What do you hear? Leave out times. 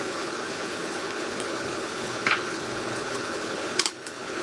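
Egg-white omelet frying in a nonstick pan with a steady sizzle, and a few sharp clinks of the spatula against the pan.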